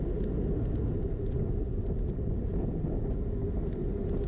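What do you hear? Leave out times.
Bicycle riding through city traffic with the camera mounted on it: a steady rumble of tyres on asphalt and wind on the microphone, with a constant mid-pitched hum and a few faint ticks.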